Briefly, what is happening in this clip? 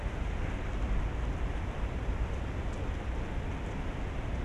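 Heavy typhoon rain pouring steadily, with a low rumble of wind buffeting the microphone.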